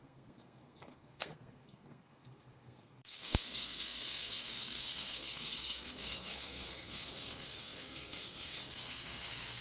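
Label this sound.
pressure cooker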